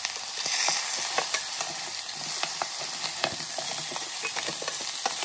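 Pork ribs and daikon chunks sizzling as they sear in an Instant Pot's inner pot on the sauté setting. A wooden spatula stirs them, with many short clacks against the pot.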